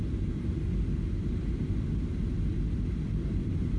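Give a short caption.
Steady low rumble of a Southwest Boeing 737's jet engines and rushing air, heard inside the passenger cabin during the final approach to landing.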